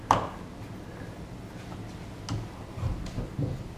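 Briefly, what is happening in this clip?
A Phillips screwdriver driving the mounting screws of a Schlage keypad lever lock, making a few sharp clicks.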